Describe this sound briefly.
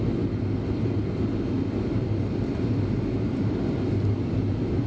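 Steady rumble of a Boeing 737-800's CFM56 jet engines and airflow, heard inside the cabin.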